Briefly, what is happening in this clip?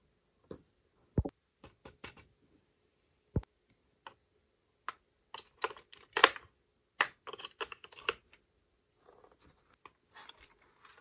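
Small plastic toy pieces and packaging handled by hand.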